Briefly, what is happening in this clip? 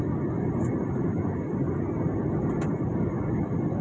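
Steady roar of an airliner's engines and rushing air, heard inside the passenger cabin during the descent, with a few faint ticks.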